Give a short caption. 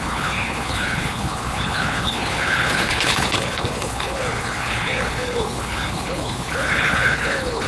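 Birds calling.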